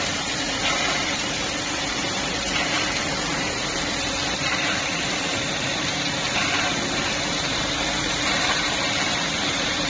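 Fiber laser cutter cutting thick steel plate: a steady hiss from the cut, with a faint machine hum under it and small swells in loudness every second or two.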